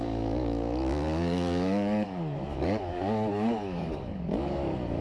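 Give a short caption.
Motocross bike engine heard up close from a camera on the bike, its revs rising and falling over and over as the rider accelerates and shifts around the dirt track.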